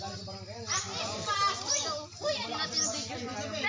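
Children's high-pitched voices calling out and shouting excitedly, starting about a second in.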